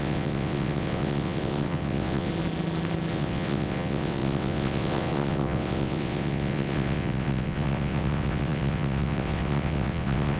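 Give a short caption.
DJI Phantom quadcopter's propellers whining steadily, heard from the drone's own onboard camera.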